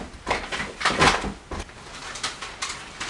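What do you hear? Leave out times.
Rummaging through rubbish: irregular rustling and crinkling of paper, cardboard and plastic, with scattered sharp knocks as things are picked up and set down.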